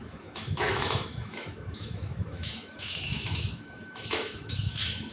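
Adhesive tape pulled off the roll in several short rips, the loudest about two and a half seconds in, and pressed down along the edge of a vinyl banner.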